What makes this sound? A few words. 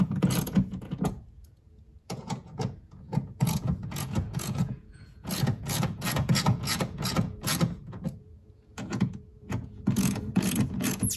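ratchet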